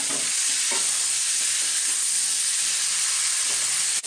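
Potatoes, onions, green chillies and tomato sizzling in oil in a kadai while a wooden spatula stirs and scrapes them against the pan, the sautéing (koshano) stage of the curry. A steady frying hiss with irregular soft knocks of the spatula, breaking off for an instant near the end.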